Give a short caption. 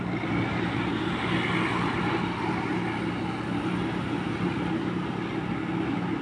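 A road vehicle's engine running steadily at cruising speed under road and wind noise.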